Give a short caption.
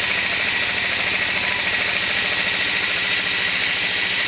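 Band saw running steadily while its blade rips a long kenanga wood board lengthwise: a constant machine drone with a steady high cutting whine, unchanging throughout.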